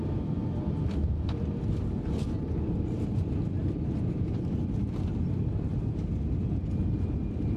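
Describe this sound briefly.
Airliner cabin noise while taxiing after landing: the jet engines and rolling gear make a steady low rumble, with scattered light clicks and rattles.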